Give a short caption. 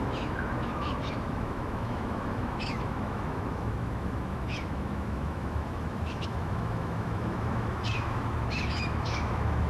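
Outdoor ambience: birds chirping in short, scattered calls over a steady background hiss.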